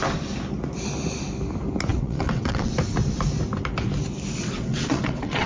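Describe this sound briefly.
Scattered light clicks and taps of small items being handled on a cluttered workbench, irregular and uneven in strength, over a low steady hum.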